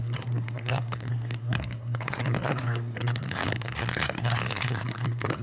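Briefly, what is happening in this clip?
Plastic toy packaging crinkling and rustling as it is handled and unwrapped.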